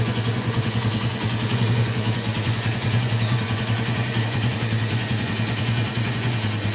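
Honda Tiger Revo's 200 cc single-cylinder four-stroke engine idling steadily.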